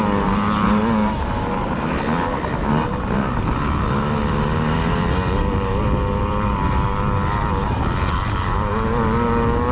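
Yamaha PW50 49cc two-stroke single-cylinder engine running under racing throttle. Its pitch wavers up and down continuously as the throttle is worked.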